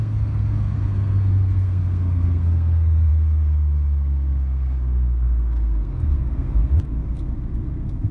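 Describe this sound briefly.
Turbocharged Honda Civic engine heard from inside the cabin.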